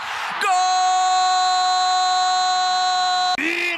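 A TV football commentator's long goal shout, "Gooool", held on one steady note for about three seconds and then cut off abruptly. Just before it there is a short burst of crowd cheering.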